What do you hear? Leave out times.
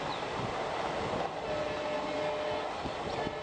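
Indian Railways automobile carrier coaches running past, a steady rumble and clatter of wheels over the rail joints.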